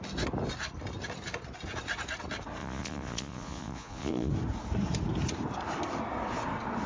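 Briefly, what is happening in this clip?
A Workpro flexible putty scraper scraping stickers and grime off a payphone's metal face in quick, rapid strokes, along with a cloth rubbing the surface.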